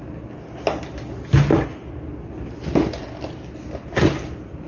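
Groceries being handled and put away: several separate short knocks and clatters of packages and containers, the loudest about one and a half seconds in.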